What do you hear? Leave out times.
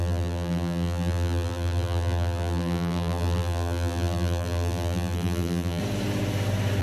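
Lawn mower engine running steadily.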